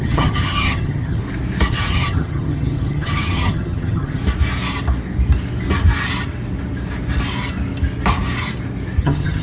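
A kitchen knife sawing through a cooked pork shoulder steak on a wooden cutting board: repeated rasping strokes, with a few sharp taps of the blade against the board.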